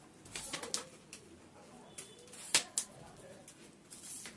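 Clicks and knocks of a metal tripod stand being handled and adjusted, its legs and head tilted and set: a few sharp clicks about a second in, near three seconds and again past four seconds.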